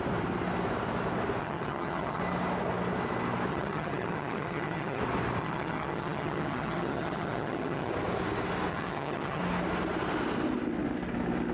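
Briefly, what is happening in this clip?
Mi-8-type military helicopter flying overhead, its rotor and twin turboshaft engines giving a loud, steady drone.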